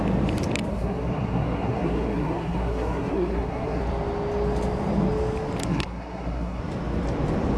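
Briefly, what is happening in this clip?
Keikyu New 1000 series electric train heard from inside the car while running and picking up speed: the VVVF inverter and traction motors give a rising whine over the steady rumble of the wheels, with scattered sharp clicks.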